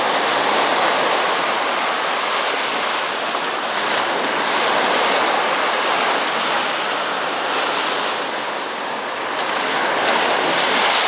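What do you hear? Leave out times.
Small ocean waves breaking and washing up a sandy beach.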